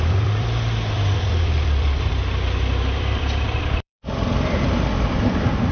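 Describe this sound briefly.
A heavily loaded lorry's diesel engine running under load as it comes round a hairpin bend, with a few sharp clanks and rattles from the truck.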